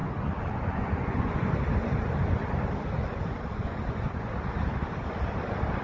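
Steady rumble of twin-engine jet airliners taxiing, mixed with wind buffeting the microphone.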